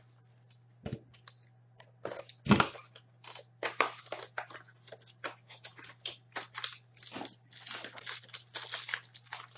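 Crinkling and tearing of wrapper plastic as a sealed hockey card box and its packs are opened by hand, in many short crackly rustles. A dull thump about two and a half seconds in, with a smaller one before it.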